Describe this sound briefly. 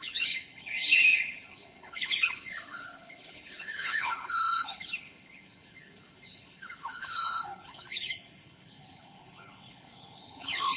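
Black-naped oriole (kepodang) calling in the wild.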